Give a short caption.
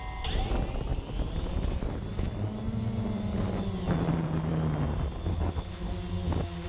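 Small drone's electric motors and propellers: a steady whine while spinning on the ground.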